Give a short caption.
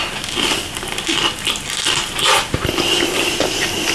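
Someone biting into and chewing a breadcrumbed Findus Crispy Pancake: faint, scattered crunches and crackles of the crispy coating.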